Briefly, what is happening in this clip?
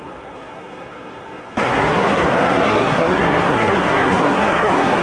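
Ocean surf and wind on the microphone: a steady rushing noise.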